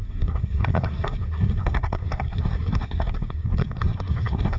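Vehicle driving fast on a rough dirt road, heard from inside the cabin: a loud, steady low rumble from the tyres and suspension, with frequent irregular knocks and rattles as gravel and bumps hit the body.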